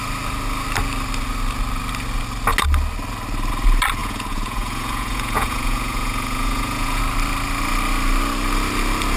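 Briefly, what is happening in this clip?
Suzuki DR-Z400S dual-sport motorcycle's single-cylinder four-stroke engine running steadily while riding a dirt forest road. A few sharp knocks cut through it.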